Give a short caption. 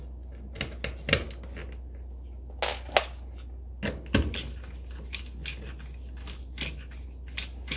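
Irregular clicks and light metallic taps as a screwdriver and the brass terminal screws and wire lugs are worked on an electric range's terminal block while a power cord is connected.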